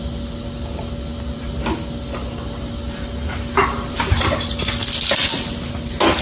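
A cup knocking and clattering against a refrigerator's door dispenser as it is pushed against the lever. A few scattered knocks come first, then a cluster of clatter about four to six seconds in, over a faint steady hum.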